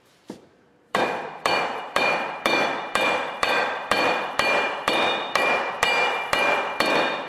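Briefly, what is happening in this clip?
A mallet tapping a used Polaris primary drive clutch onto an ATV crankshaft.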